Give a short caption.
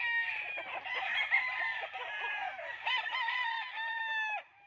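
Several tethered gamecocks crowing over one another, with some clucking; the calls overlap almost without pause and drop out briefly a few times.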